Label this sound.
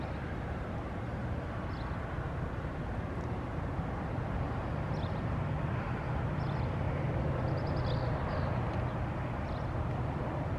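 road traffic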